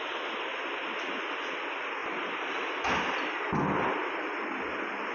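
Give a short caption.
Steady hiss throughout.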